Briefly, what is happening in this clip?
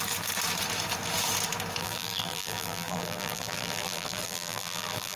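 Soft rustling and crinkling of paper as a freshly baked sponge cake sheet is rolled up in it, over a faint steady hum.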